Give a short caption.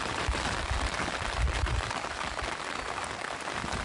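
Rain falling steadily, with scattered individual drops ticking.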